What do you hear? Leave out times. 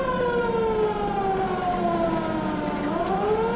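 Launch-site warning siren wailing in slow cycles.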